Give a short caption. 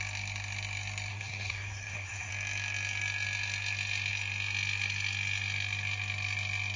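A few light clicks.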